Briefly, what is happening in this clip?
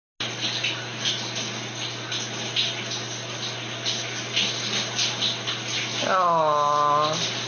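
Shower spray running steadily onto people in a shower stall.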